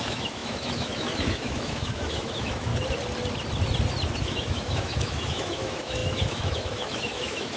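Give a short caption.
Chicks peeping: many short, high peeps in quick runs, over a low steady rumble.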